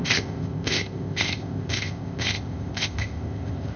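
Hand pepper mill grinding black peppercorns: short rasping crunches, about two a second, that stop a little after three seconds in.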